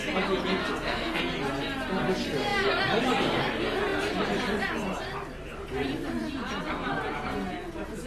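Crowd chatter: many people talking at once in a large room.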